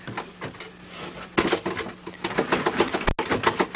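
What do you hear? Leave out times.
A small hand tool knocking the inside off the nodes of split bamboo cane strips, so the nodes can be pressed in under heat: quick, dense scraping clicks.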